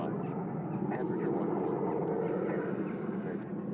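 Jet engine noise from a Lockheed U-2's single turbofan flying low overhead on approach to land, a steady sound that eases slightly. A short high hiss joins it a little past the middle.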